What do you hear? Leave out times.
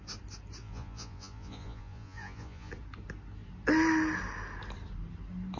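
A baby sucking puree from a squeeze pouch.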